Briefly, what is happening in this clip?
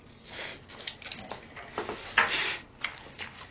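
Slurping and chewing of Samyang Buldak spicy stir-fried instant noodles, in short noisy bursts.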